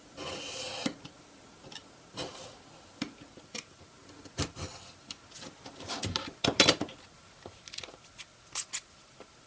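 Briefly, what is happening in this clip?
Handling and cutting a thin sheet on a cutting mat.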